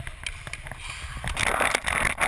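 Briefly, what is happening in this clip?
Ice hockey skating heard from a helmet-mounted camera.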